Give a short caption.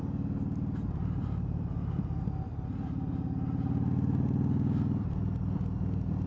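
Cruiser motorcycle engine running at a steady road speed, heard from the rider's seat with wind noise.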